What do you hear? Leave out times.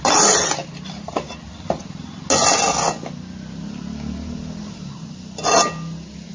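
Metal spatula scraping and knocking against a metal pan while stirring and tossing fried rice.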